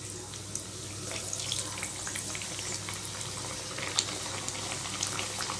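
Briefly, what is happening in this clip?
Raw nimki dough pieces frying in hot oil in a frying pan.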